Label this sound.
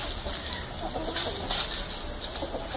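chicken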